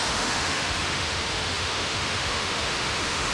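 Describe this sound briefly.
Water pouring over a canal spillway's row of weirs into the pool below.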